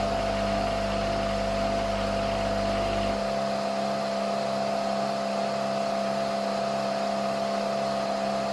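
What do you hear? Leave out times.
Nespresso Vertuo Next coffee machine brewing, spinning the capsule as it dispenses: a steady mechanical hum with a deep drone underneath.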